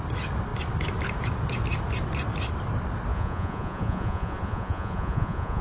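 A fork beating thick flour-and-water paste in a pan, scraping and clicking about four times a second. About two and a half seconds in this gives way to faint sizzling and small pops as the paste lands on the frying beef and onions, over a steady low background noise.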